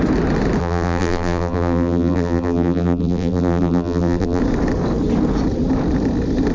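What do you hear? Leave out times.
Wind rushing over the microphone of a handlebar-mounted camera on a moving road bike, a steady loud rumble mixed with tyre and road noise, with scattered light ticks throughout.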